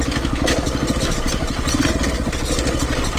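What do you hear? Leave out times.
Close-up, onboard sound of a KTM 690 Enduro's single-cylinder four-stroke engine running at a steady, even pace while the bike is ridden along a dirt trail.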